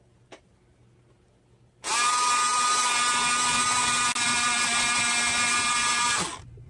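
Electric pencil sharpener running for about four and a half seconds while a pencil is ground to a point: a steady motor whine that starts and stops abruptly, after a couple of faint taps as the pencil is set in.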